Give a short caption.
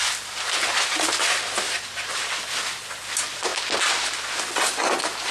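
Scattered rustles, scrapes and crackles of rope, clothing and straw as a tied-up man shifts on a straw-covered floor, working his hands free of the ropes.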